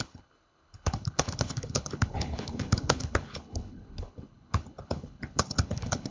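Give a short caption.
Typing on a Dell laptop keyboard: runs of rapid key clicks, broken by short pauses and a sparser stretch of scattered keystrokes.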